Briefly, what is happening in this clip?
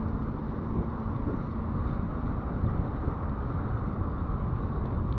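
Wind rumbling on a handlebar-mounted camera's microphone during a mountain bike ride, with road traffic passing alongside, including a city bus.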